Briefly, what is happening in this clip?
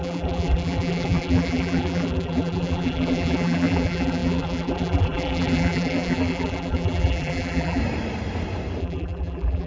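DB electric locomotive and its red double-deck passenger coaches passing close by.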